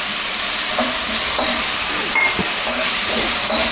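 Pork belly, garlic and leek sizzling in hot oil in a wok, with a steady frying hiss. A wooden spoon stirs them, knocking and scraping against the wok a handful of times, and one knock rings briefly.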